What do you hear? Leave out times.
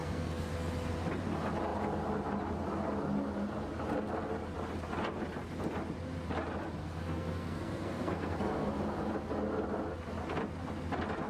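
Heavy diesel earthmoving machinery running steadily under load.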